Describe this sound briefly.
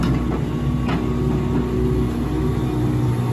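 Kobelco SK75SR-3E 7.5-tonne excavator's diesel engine running steadily while its hydraulics move the boom and bucket, with a few sharp knocks along the way.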